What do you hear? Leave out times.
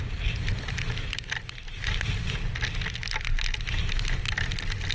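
Downhill mountain bike ridden fast on a wet gravel trail, heard from a helmet-mounted camera: a steady wind rumble on the microphone with the hiss of tyres on wet gravel and frequent rattles and knocks from the bike over rough ground.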